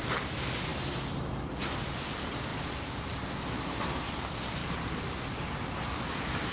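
Grass seed hissing and rustling as a gloved hand sweeps and stirs through a full poly spreader hopper, with a couple of brief sharper scuffs.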